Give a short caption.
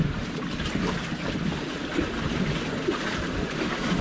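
Wind buffeting the microphone, with waves lapping.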